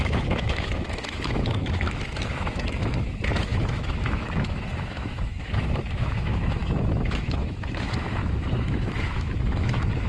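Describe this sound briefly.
Wind buffeting the microphone of a mountain bike's camera, with the tyres rolling over loose stone singletrack and the bike rattling and knocking over the rough ground.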